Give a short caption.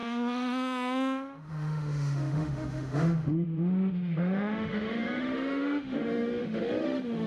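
BMW M3 E30 rally car's four-cylinder engine revving hard, its pitch climbing again and again and dropping back sharply at each gear change or lift of the throttle.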